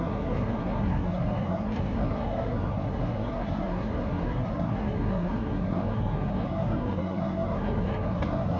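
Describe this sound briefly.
Honda FourTrax Foreman ATV's single-cylinder four-stroke engine running under way on a dirt trail.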